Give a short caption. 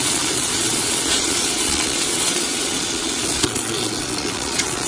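Kimchi and pork sizzling as they are stir-fried with chopsticks in a stainless steel pan.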